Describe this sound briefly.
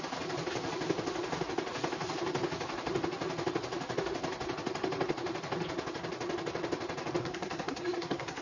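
CNY portable computerized embroidery machine stitching a design: a rapid, even clatter of needle strokes over a steady motor hum.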